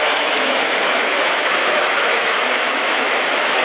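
Steady crowd hubbub of visitors milling around an exhibition: an even mix of indistinct voices and movement with no single event standing out.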